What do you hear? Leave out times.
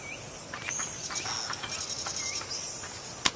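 Outdoor nature ambience: birds chirping over a steady high hiss.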